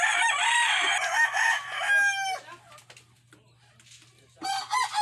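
A rooster crowing twice: one full crow just after the start, and a second crow beginning near the end.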